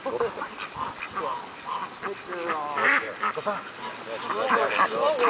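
A flock of domestic ducks quacking in short, scattered calls while a herding dog moves them.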